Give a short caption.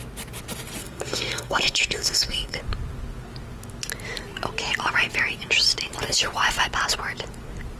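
Close-up whispering into a microphone, in several short phrases with pauses between them.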